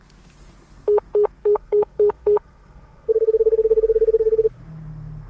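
Call tones from a mobile phone: six quick, evenly spaced beeps, then after a short pause a steady pulsing phone tone held for about a second and a half before it cuts off. This is the line's response to a call to a number that is no longer in service.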